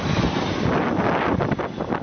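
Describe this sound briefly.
A train running at the platform.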